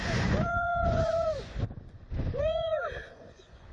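A rider on a slingshot reverse-bungee ride letting out two long, high, held screams, the first about half a second in and the second near the three-second mark, over wind rushing across the microphone as the seat swings through the air.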